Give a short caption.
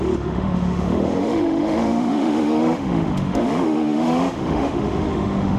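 Dirt bike engine ridden hard on a trail, its pitch rising and falling again and again as the rider accelerates, shifts and backs off.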